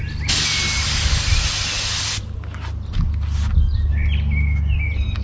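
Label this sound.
spray gun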